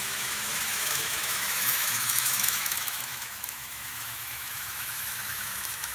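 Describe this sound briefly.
HO scale model train running past on the track.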